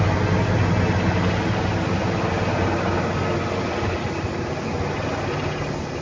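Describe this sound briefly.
Helicopter passing low overhead, its rotor beating rapidly with a strong low drone.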